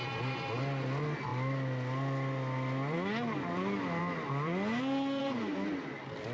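Snowmobile engine at high revs while the sled ploughs through deep powder. It holds steady for about three seconds, then revs rise and fall a few times as the throttle is worked.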